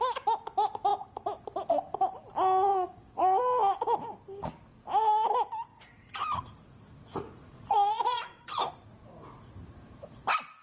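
Baby laughing hard in repeated bursts of high-pitched giggles and squeals, with short pauses between, going quiet briefly near the end.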